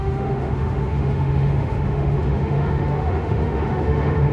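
Dubai Metro train running at speed through a tunnel, heard from inside the carriage: a steady low hum and rumble.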